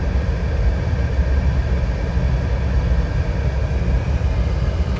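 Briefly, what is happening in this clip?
Road and engine noise inside a moving car's cabin.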